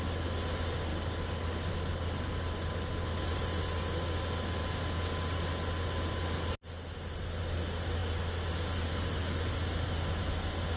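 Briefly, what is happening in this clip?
Steady running noise of a kayak under way on its electric outboard motor, with a low hum and a faint steady whine.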